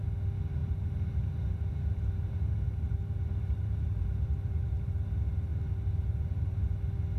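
Steady drone of an Evektor SportStar light sport aircraft's Rotax 912 engine and propeller in cruise, heard from inside the cockpit: an even low rumble with a constant hum over it.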